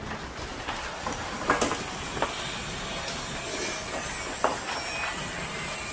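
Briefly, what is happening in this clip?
Bicycle parts and tools being handled on a workbench.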